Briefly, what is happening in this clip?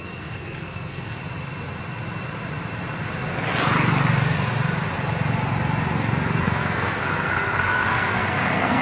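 Engine noise of a motor vehicle passing by.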